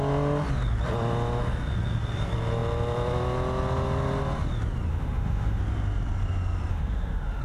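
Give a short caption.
Triumph Street Triple's inline three-cylinder engine and exhaust revving up hard under acceleration.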